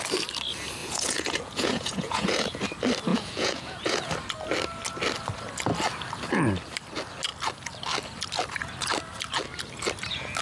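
Close, crisp crunching and chewing of raw cucumber being bitten and eaten, in many irregular sharp crunches. About six and a half seconds in, a short falling vocal exclamation.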